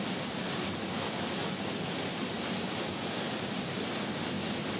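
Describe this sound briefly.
Water pouring over an artificial river weir and crashing into the churning pool below: a steady, even rush of falling water.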